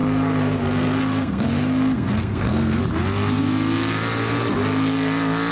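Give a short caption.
Off-road trophy truck engines revving hard, the pitch climbing and falling again and again as the throttle is worked over rough desert terrain, with a hiss of tyres spinning in dirt and sand.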